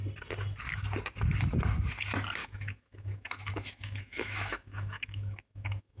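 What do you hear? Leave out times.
Slate pencil being bitten and chewed.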